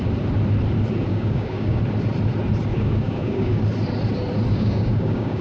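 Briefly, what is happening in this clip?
Steady road and engine noise heard inside a car's cabin while driving at speed on a dual carriageway, with a constant low hum underneath.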